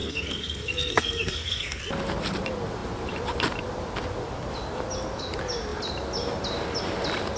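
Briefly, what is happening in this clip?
Woodland birdsong.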